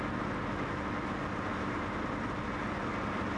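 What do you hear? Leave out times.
Steady engine hum and road noise inside a car's cabin while driving at an even speed.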